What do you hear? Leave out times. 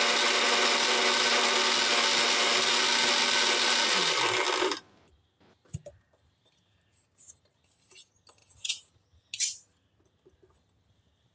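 Electric mixer grinder (mixie) running at full speed, grinding dried rose petals with cashews and almonds, with a steady whine.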